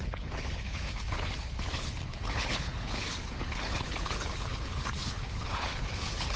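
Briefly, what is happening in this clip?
Wind buffeting the microphone of a helmet- or bike-mounted action camera during a fast downhill mountain bike run, a steady low rumble, with the bike's tyres and frame rattling and knocking over rough, wet ground throughout.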